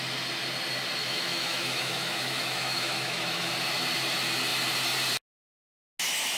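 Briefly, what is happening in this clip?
Twin-engine ATR turboprop airliner in Wings Air livery taxiing, a steady engine drone with a low hum.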